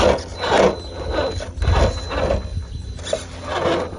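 Scale RC rock crawler's electric motor and drivetrain whirring in several short bursts of throttle while its tires scrape and claw on rock. The truck is working its front end up through a tight gap between boulders.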